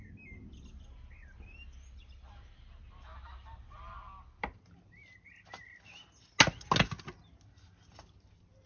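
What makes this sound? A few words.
axe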